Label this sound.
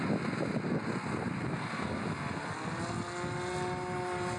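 model aircraft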